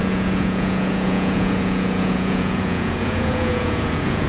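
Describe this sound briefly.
A Porsche's engine heard from inside the cabin while driving, its pitch slowly falling as the revs come down.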